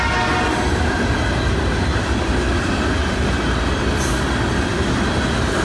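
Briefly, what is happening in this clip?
Canadian Pacific diesel freight locomotive sounding its horn for a grade crossing in a series of long and short blasts over the low rumble of its engine.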